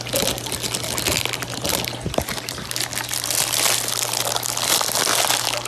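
A thin plastic bag crinkling and crackling irregularly as it is handled and opened, with a sharp click at the very start.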